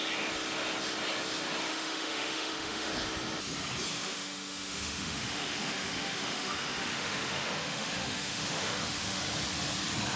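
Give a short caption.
Pressure washer running: a steady motor drone under the hiss of the water jet spraying a car's body and wheel.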